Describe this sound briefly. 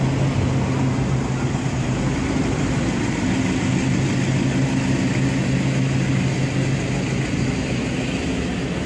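Urban street traffic: a steady wash of car and motorcycle engines.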